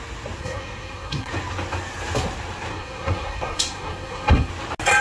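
Wooden wardrobe being handled as clothes are put away on its shelves: scattered soft knocks and rustles over a low steady hum, then two sharp wooden knocks in the last second, the first the loudest.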